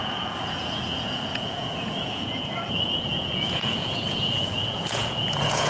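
Steady high-pitched trilling of insects in the grass, with a few sharp clicks and a brief rustle of grass and clothing in the second half.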